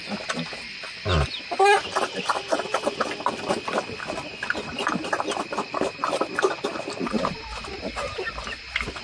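An animal call, loud and rising, about one and a half seconds in, among many light clicks and taps.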